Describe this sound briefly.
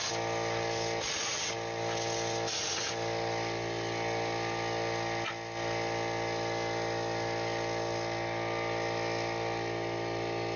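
Cutting torch hissing loudly as it cuts quarter-inch steel plate, over a steady motor hum.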